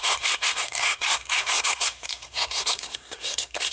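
Sandpaper rubbed quickly up and down by hand on a plastic model kit part, sanding away mold flash, in a rapid run of even rasping strokes that grow lighter near the end.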